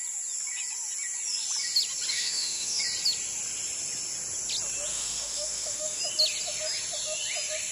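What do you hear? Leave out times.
Forest birds calling and chirping over a steady high drone of insects.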